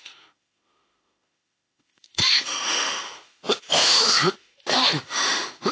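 A man coughing hard: a fit of about six harsh coughs in quick succession, starting about two seconds in.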